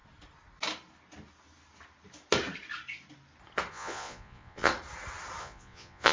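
Long-handled floor squeegee scraping water across wet bathroom floor tiles, with several sharp knocks about a second apart as the squeegee head strikes the floor.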